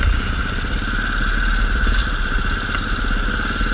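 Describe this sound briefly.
Dirt bike engine running at a steady pitch while being ridden over rough grass, with low wind rumble on the helmet-camera microphone.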